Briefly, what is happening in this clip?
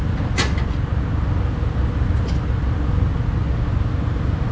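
Steady low rumble throughout.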